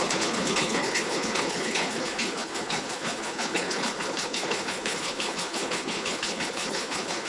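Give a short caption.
Brother Innovis V5LE sewing and embroidery machine stitching in embroidery mode, the needle running in rapid, even strokes through vinyl in the hoop.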